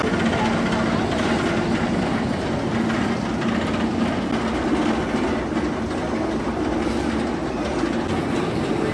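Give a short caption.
B&M inverted roller coaster train being hauled up the chain lift hill: a steady mechanical clatter of lift chain and track, with a low hum underneath.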